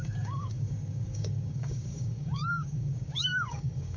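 Very young kittens mewing: a couple of faint, high chirps at the start, then two louder high-pitched mews about a second apart in the second half. A steady low hum runs underneath.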